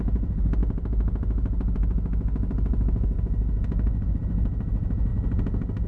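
Helicopter running, its rotor blades chopping in a fast, steady beat over loud engine noise.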